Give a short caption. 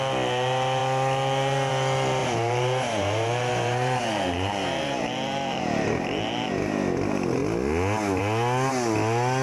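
New West 070 two-stroke chainsaw with a Stihl bar, ripping lengthwise through a timber.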